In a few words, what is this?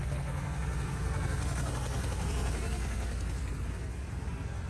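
tractor engine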